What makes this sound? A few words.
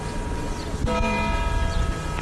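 bell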